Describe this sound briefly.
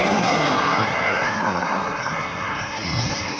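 A vehicle passing on the road.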